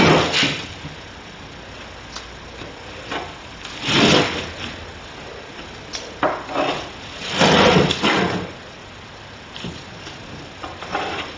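A metal straightedge sliding and scraping across a plywood sheet, three times, each scrape under a second long, with a few light taps between.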